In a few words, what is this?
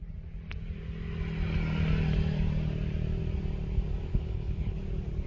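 vehicle engine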